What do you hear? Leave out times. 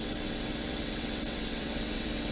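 Fadal VMC 6030 CNC vertical machining center running a demo program, its spindle turning at about 2,000 rpm: a steady mechanical hum with a high, even whine.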